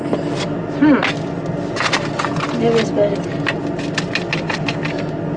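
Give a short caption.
Hand digging in loose dirt and gravel: a small hand tool and fingers scraping and raking soil, with rocks clicking and crackling at irregular moments, over a steady low hum.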